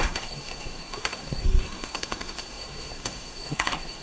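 Computer keyboard keys tapped in a scattered run of short clicks as a word is typed.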